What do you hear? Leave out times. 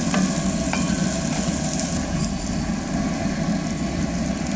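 Sliced onions, bell peppers and mushrooms sizzling steadily in hot oil in a cast-iron pan while being stirred with a wooden spatula, with a few light taps and scrapes of the spatula against the pan.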